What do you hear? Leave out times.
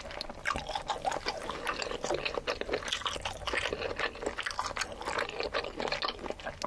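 Close-miked eating: biting and chewing a spicy meatball in thick sauce, a dense run of wet clicks, smacks and squishes from the mouth.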